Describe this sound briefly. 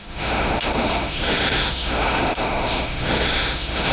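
Small metal clicks and clinks as a steel bracket and its fastener are fitted by hand onto a riding mower's hydrostatic transaxle.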